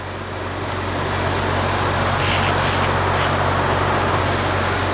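Steady background rumble and hiss with a low hum under it, swelling in over the first second and a half and then holding even.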